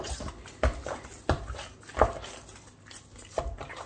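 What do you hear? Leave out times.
Semolina-and-flour pizza dough being kneaded by hand in a wooden bowl: irregular soft thumps and knocks as the palms press the dough down and fold it over.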